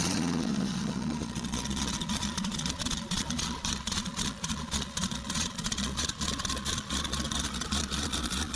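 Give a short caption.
Loud turbocharged engine of a modified old pickup truck running with a fast, rough firing pulse and a whine on top.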